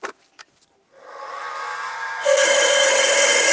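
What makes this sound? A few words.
milling machine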